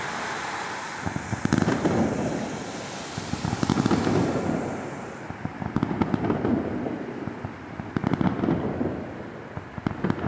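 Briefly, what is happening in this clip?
Aerial fireworks bursting in quick succession with crackling.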